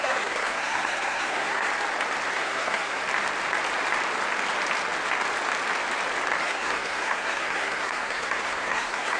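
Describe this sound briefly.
Large audience applauding steadily in a concert hall.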